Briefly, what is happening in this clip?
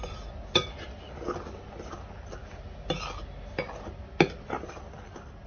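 Metal spoon stirring dry flour mix in a glass bowl: a steady soft scraping through the powder, with several sharp clinks of the spoon against the glass.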